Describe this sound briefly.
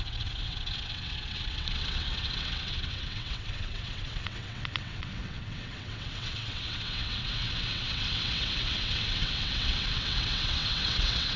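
Moto Guzzi motorcycle engine running steadily at road speed, its low rumble under rushing wind and road noise on the helmet-mounted microphone.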